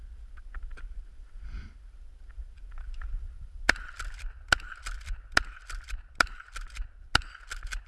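Mossberg 590A1 12-gauge pump-action shotgun fired five times, about a second apart, starting a little under halfway through, with quieter clacks between the shots as the pump is worked. Before the shots there are a few light handling clicks.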